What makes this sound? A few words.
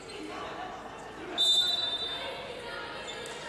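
game horn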